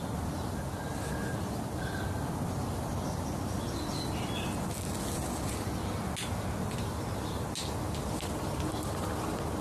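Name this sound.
thrush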